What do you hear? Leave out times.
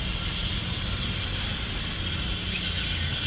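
Steady road-traffic hum coming in through the truck cab's open windows.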